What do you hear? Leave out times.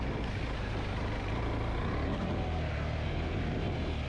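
KTM 390 Adventure's single-cylinder engine running steadily at low trail speed, with the tyres rolling over loose stones.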